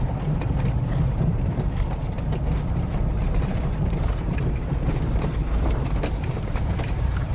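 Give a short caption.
Vehicle driving slowly over a rough, muddy dirt track, heard from inside the cab: a steady low engine and road rumble with frequent knocks and rattles from the bumpy ground.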